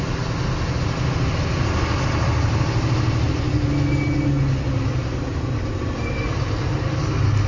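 Truck engine running as the truck creeps in a traffic jam, heard from inside the cab: a steady low rumble with a wash of surrounding traffic noise.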